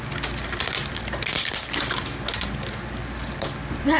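Plastic packaging being handled: scattered clicks and crinkles as a Mini Brands capsule ball is unwrapped and a fingernail picks at the sticker seal running down its side.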